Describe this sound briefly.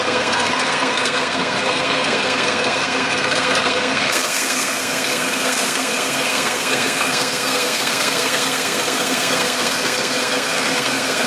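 Metal lathe turning a steel vise spindle.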